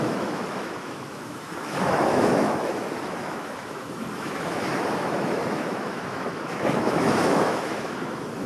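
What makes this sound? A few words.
sea waves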